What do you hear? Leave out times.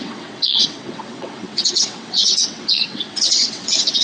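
Small birds chirping.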